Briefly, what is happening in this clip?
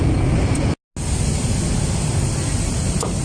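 A cleaver chopping roasted meat on a round wooden chopping block.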